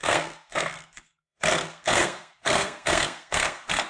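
Cordless impact driver hammering on a rust-seized tailgate latch screw in a series of short trigger bursts, about eight in all, trying to break it loose.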